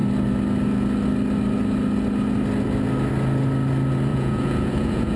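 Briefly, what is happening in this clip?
Corvette LS6 V8 of a race prototype heard from inside the cockpit, running at low to moderate revs.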